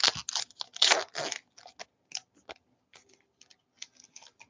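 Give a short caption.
Wrapper of a baseball card pack torn open and crinkled by hand.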